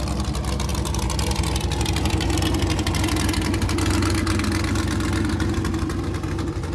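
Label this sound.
Jeep engine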